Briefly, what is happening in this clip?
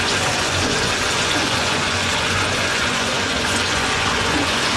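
Potato pakora fritters deep-frying in hot oil in a pan: a steady, even sizzle that grows a little louder as more fritters go in.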